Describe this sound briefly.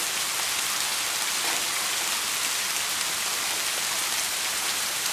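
Steady rain: an even, high hiss with faint scattered ticks of drops.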